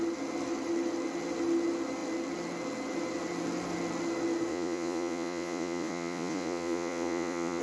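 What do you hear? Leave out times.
Electric blender running steadily, blending milk, strawberries and sugar into a strawberry shake.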